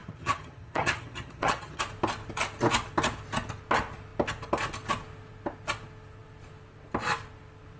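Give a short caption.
A cleaver chopping fresh green herbs on a wooden cutting board.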